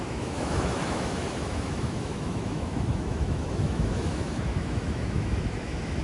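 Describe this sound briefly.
Ocean surf breaking and washing up the beach, with wind buffeting the microphone.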